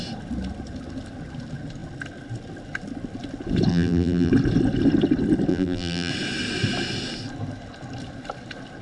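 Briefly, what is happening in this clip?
Scuba regulator breathing heard underwater.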